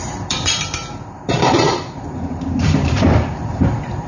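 Kitchen dishes and utensils being handled, making several separate knocks and clinks with short scraping noises in between.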